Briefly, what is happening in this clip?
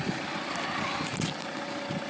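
Vauxhall Vectra's engine idling quietly as the car rolls slowly in neutral.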